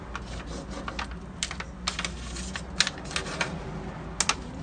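Light, irregular clicks and crackles of a rub-on furniture transfer's backing sheet being handled and peeled back from a glass panel by fingertips, with a few sharper snaps in the second half.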